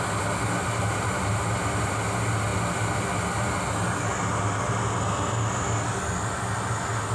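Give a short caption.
Microsoldering bench equipment running steadily, most likely a hot air rework station blowing: an even rush of air over a constant low fan hum.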